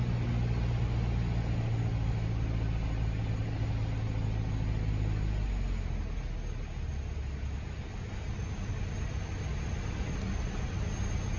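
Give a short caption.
Light aircraft's piston engine and propeller running steadily on final approach, heard from inside the cockpit.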